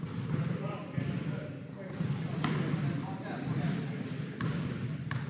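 A basketball bouncing a few times on a hardwood gym floor, the free-throw shooter dribbling before the shot, with voices chattering in the background.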